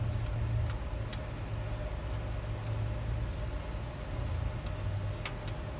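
Steady low outdoor background rumble with a faint steady hum and a few faint clicks.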